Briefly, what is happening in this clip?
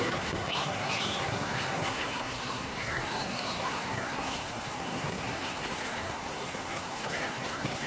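Outdoor lakeside ambience: a steady low hiss with scattered short, faint bird calls and chirps throughout.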